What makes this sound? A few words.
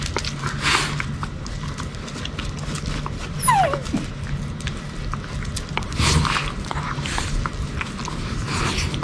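dog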